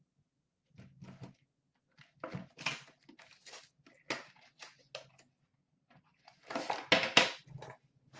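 Cardboard box being opened by hand and a metal card tin slid out of it and set down: a string of short rustles and scrapes, loudest about six and a half seconds in.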